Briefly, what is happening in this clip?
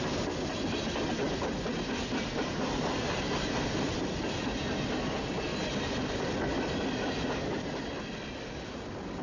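Two freight trains meeting close by, a ballast train of hopper cars and an intermodal train.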